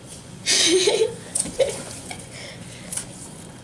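A person's voice in a short burst about a second in, with a brief second vocal sound just before two seconds; otherwise quiet room tone.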